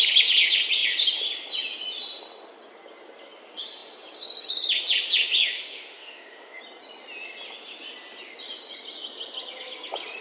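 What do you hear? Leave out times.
A songbird singing.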